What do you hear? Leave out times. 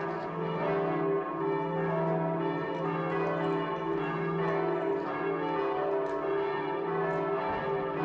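Church bells ringing steadily, several bells sounding together.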